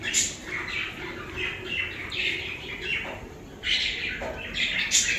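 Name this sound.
bird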